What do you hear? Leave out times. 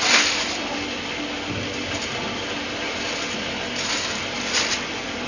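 Hand-handling noises while shaped cookie dough is laid out on a baking tray: a few short rustling, scraping bursts.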